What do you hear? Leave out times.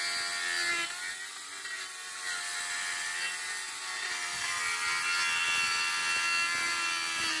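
Electric pole saw running with a steady motor whine, the pitch sagging when the chain bites into branches.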